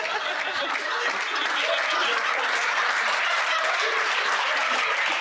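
Audience applauding, a dense, even clapping of many hands.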